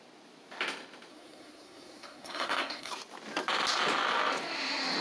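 Close handling noise of a snuff can and the phone: quiet at first, then scattered clicks from about halfway, a sharp knock and a burst of rustling a little before the end.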